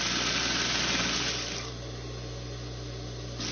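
Sewing machine running as it stitches through layered cotton fabric. It runs for about two seconds, stops, and starts again shortly before the end. A steady low hum continues between the runs.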